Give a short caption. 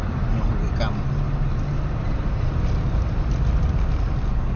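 Steady low rumble of road and engine noise from a car driving on a freeway, heard inside the cabin, with a few faint ticks.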